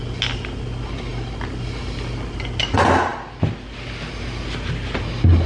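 Metal hand tools and brass air-hose fittings being handled and set down on a wooden workbench: a few sharp clinks and clatters, the loudest a little past halfway and another just before the end.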